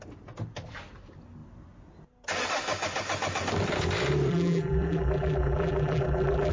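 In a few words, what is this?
diesel engine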